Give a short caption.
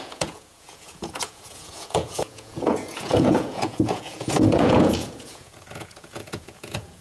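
Irregular knocks, clunks and rubbing as rubber rudder-fitting parts are worked loose and pulled out of a hole in a fibreglass cockpit.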